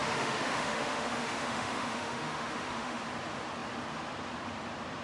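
Rubber-tyred Montreal metro train pulling out of the station and receding into the tunnel, its running noise fading steadily.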